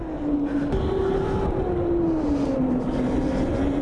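Go-kart engine running under throttle, its pitch stepping up about a second in, easing off, then climbing again as the kart speeds up and slows.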